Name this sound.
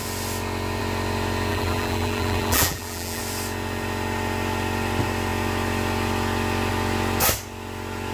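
air cannon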